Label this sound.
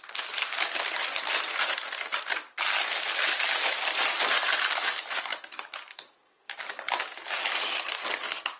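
plastic bag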